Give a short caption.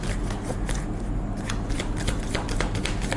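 A deck of tarot cards being shuffled by hand, a quick, irregular run of papery clicks and flicks.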